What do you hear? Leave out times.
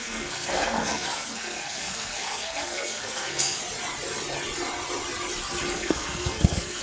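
Bathtub faucet turned on and water running hard into the tub.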